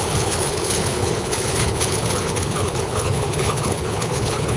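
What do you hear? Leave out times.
Two dogs running and chasing on a dirt and grass yard, their paws thudding on the ground.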